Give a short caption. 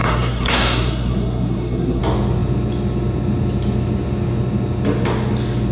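Small plastic child-locator units being handled and set down on a tabletop: a few light clicks and knocks.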